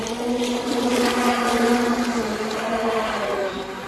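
1/10-scale RC pontoon boat's scale outboard motor running with a steady whine, its pitch dipping slightly about two and a half seconds in and again near the end.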